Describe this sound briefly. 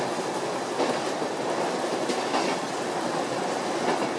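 Yoro Railway electric train running at steady speed, heard from inside the rear of the car: a continuous rumble of wheels on rail with scattered short clicks from the track.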